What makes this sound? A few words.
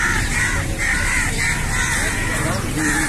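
crow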